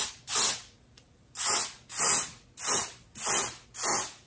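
EBIN Wonder Lace Bond wig adhesive spray hissing from its aerosol can in short squirts onto the wig lace at the hairline. There are seven short sprays: two at the start, then after a pause of about a second, five more in quick, even succession.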